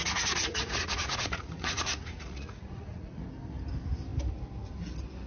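Quick rubbing strokes along a wooden fishing-rod blank, about eight a second, for roughly two seconds; after that only faint handling ticks.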